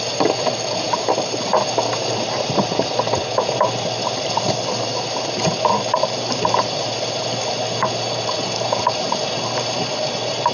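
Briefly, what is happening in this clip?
Underwater ambience picked up by a camera in a sealed underwater housing.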